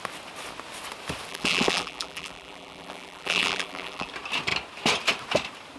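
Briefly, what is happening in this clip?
Sawn ash log rounds being set one by one into a metal wire-mesh garden cart: several separate knocks of wood against wood and the cart's frame.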